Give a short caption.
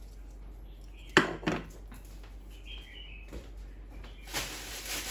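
Steel letter and number punch sets being handled.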